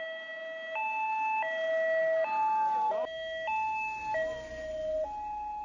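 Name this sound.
siren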